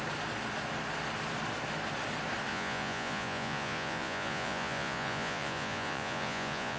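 Farm tractor engine running steadily: a constant, unchanging mechanical drone.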